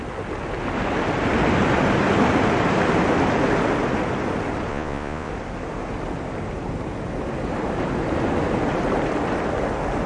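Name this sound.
sea waves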